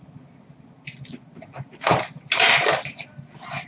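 Short rustling scrapes of cardboard boxes being handled: two louder ones about halfway through, then a few fainter ones.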